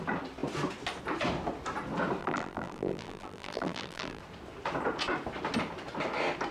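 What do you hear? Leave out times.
Irregular rustling, scuffing and light knocking of goats moving about in a pen, with no steady rhythm.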